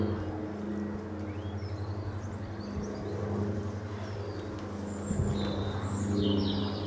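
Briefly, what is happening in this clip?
Diamond DA42 Twin Star's two propeller engines running steadily overhead, heard as a hum of several steady tones.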